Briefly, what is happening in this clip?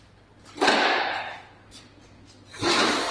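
Car lift being lowered.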